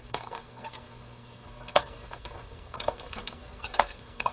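Light clicks and taps of hard plastic pieces being handled: the Sizzix Big Shot die-cutting machine's packaged cutting plates and accessories knocked and shifted on its platform. The sharpest click comes about two seconds in, and a quicker run of clicks follows near the end.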